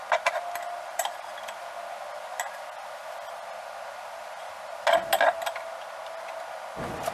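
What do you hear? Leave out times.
Handheld portable band saw cutting square steel tubing.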